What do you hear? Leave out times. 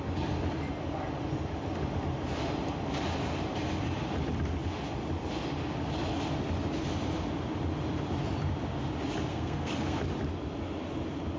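R160B subway train running at speed through a tunnel, heard from inside the car: a steady, loud rumble of wheels on rail.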